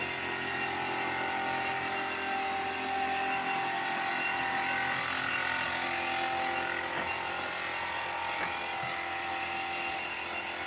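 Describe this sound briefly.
A machine running steadily, its hum and hiss holding throughout, with the tone changing a couple of times.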